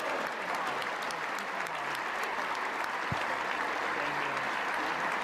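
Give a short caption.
A large crowd applauding without a break: many hands clapping in a dense, even patter, with a few voices heard faintly under it.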